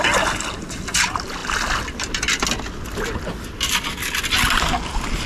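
Shallow lake water splashing and sloshing as a shovel is dipped and worked in it, with short irregular strokes and a louder patch near the end.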